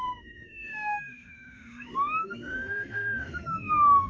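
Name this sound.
siren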